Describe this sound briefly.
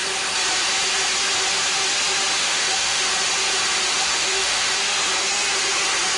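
Waring Margarita Madness blender motor running steadily at a constant pitch, churning a thick frozen fruit-and-oat mixture in its jar.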